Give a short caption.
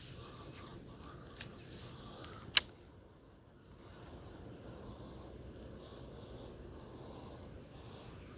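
Insects singing with one steady high-pitched trill, typical of crickets at a pond edge.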